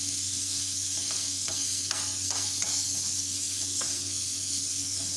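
Chicken strips sizzling in oil in a frying pan, nearly cooked. A spatula scrapes and knocks against the pan now and then as they are stirred, with a louder few strokes near the end. A low steady hum runs underneath.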